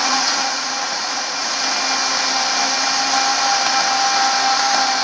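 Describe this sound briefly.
Old Walita Firenze 325 W blender running steadily at one speed, its motor whining over the churn of frozen acerola and water in the jar. Acerola seeds can be heard knocking in the jar, which the owner puts down to a blade that must be worn.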